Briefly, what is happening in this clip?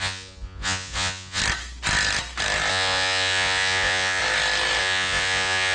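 Cordless impact wrench hammering on the threaded rod of a bushing press, pressing a tight control arm bushing into the axle housing's bracket. It starts in short bursts.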